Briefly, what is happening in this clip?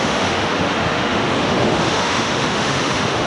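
Steady rush of airflow over the microphone of a camera carried by a paraglider in flight, with no engine or voice in it.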